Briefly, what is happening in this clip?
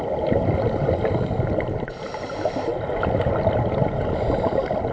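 Underwater sound through an action camera's waterproof housing.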